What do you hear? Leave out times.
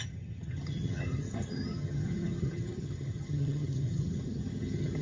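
Small metal spoon clinking against a miniature aluminium kadai while stirring nuts and garlic in oil.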